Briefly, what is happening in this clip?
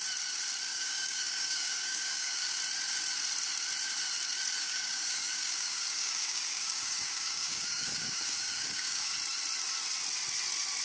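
Stand-mounted electric diamond core drill running steadily under load, its motor whining as the water-fed diamond core bit grinds through concrete.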